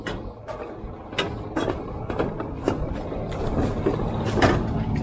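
Footsteps in rubber boots on a slatted metal walkway, clanking about twice a second at a walking pace, over a low steady background rumble.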